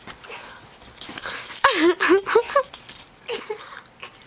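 Long-haired dachshund whining in a cluster of short cries that slide down and up in pitch about two seconds in, with a couple more near the end. She is agitated by a piece of gum held toward her. Bedding rustles under her as she moves.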